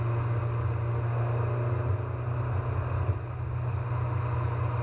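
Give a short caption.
Steady road and engine noise of a car at freeway speed, heard inside the cabin.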